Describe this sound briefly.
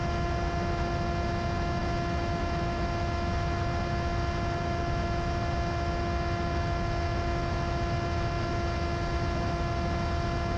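Steady whining hum at one fixed pitch with a ladder of overtones, unchanging throughout.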